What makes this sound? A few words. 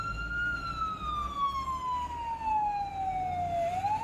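siren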